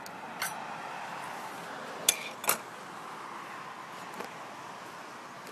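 A few metallic clinks, the two loudest close together about two seconds in, as a barbecue tray is set on a Big Green Egg's stainless steel cooking grid and the lid is closed, over a steady hiss.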